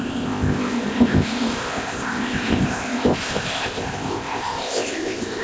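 Several two-stroke vintage racing snowmobile engines running, their pitch rising and falling as the sleds speed up and slow down, with more engine notes overlapping in the second half.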